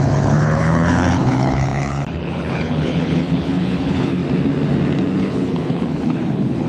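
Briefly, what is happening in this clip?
Pit bike engines at racing revs. The pitch climbs as the bike accelerates through the gears and drops back for the corners, over and over.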